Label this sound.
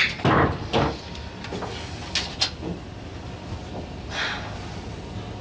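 knocking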